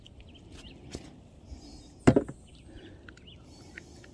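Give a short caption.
Light clicks and knocks of hands handling a small peacock bass and working a fly out of its mouth in a kayak.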